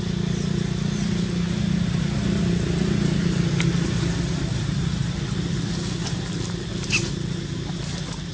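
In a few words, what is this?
engine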